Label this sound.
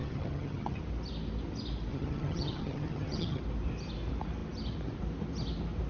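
bird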